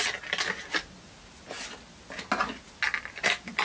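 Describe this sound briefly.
Hands handling cardboard boxes and plastic packets of nail supplies.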